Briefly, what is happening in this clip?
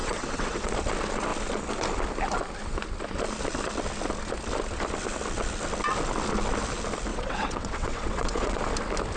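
Mountain bike ridden fast down a dirt singletrack: tyres rolling over dirt and the bike rattling and clattering over bumps, with a steady rumble of wind on the handlebar-mounted camera.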